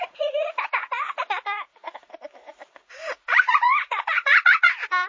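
Young children's voices laughing and giggling, high-pitched, in two lively bursts with a quieter stretch between them.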